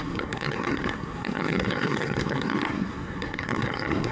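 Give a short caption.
Fireworks display.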